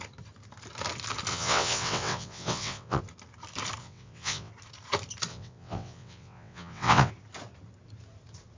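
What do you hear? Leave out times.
Plastic wrapping and foil card packs being torn open and crinkled by hand as a sealed hobby box of trading cards is unwrapped, in several irregular spells of rustling with a few sharp taps between them.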